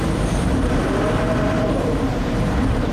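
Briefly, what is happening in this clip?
Friendship water-taxi boat's engine running with a steady low rumble, along with the wash of water and wind as it cruises.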